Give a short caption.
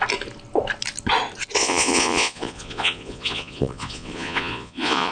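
Slurping up creamy rosé pasta noodles.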